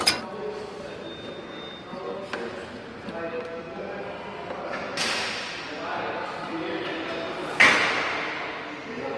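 Gym weights clanking, echoing through a large hall over indistinct voices: sharp knocks right at the start, another loud crash about five seconds in, and the loudest crash about seven and a half seconds in, which rings on and fades.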